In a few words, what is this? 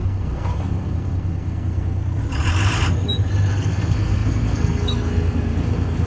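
diesel engine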